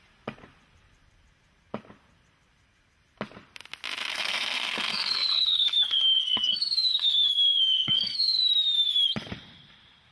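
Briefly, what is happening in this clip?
Vulcan Knockout Punch firework going off. It starts with a few single sharp cracks.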